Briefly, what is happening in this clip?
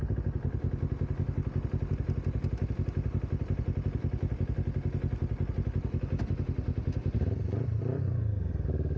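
Kawasaki Ninja 250R's parallel-twin engine idling with a steady pulsing exhaust note while the bike is stopped.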